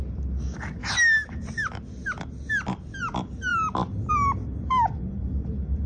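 A puppy whimpering: a series of about ten short, high cries, roughly two a second, each sliding down in pitch. The loudest cry comes near the start.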